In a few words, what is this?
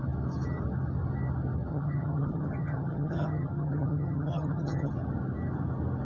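vehicle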